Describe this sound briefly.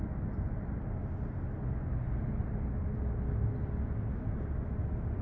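Steady low rumble of city traffic.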